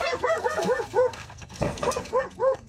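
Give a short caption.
A dog barking repeatedly: short, sharp barks in quick runs.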